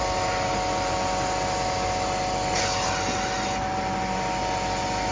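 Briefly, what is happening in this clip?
Carpet-cleaning extraction machine running steadily, its vacuum motor giving a constant whine of several tones over a rushing noise, with two brief clicks.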